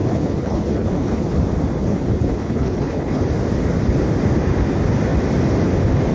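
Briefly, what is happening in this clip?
Sea surf on a beach mixed with wind buffeting the microphone: a steady rushing noise, heaviest in the low end, with no single wave or gust standing out.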